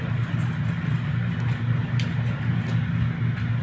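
A steady low electrical hum, with two faint clicks about 2 and 3.3 seconds in, typical of a stylus tapping a drawing tablet while a straight-edged lasso selection is being clicked out.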